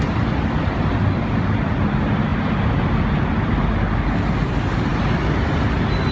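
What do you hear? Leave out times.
Steady road traffic noise on a busy city street, with cars and buses running past.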